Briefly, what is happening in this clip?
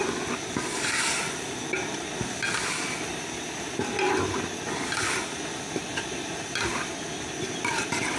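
Steel spoon stirring diced carrots and peas in a metal degchi, scraping through the vegetables and knocking against the pot's sides, over a steady background hum.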